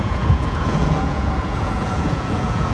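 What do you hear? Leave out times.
Double-deck electric passenger train passing close below on the junction tracks: a faint whine slowly falls in pitch.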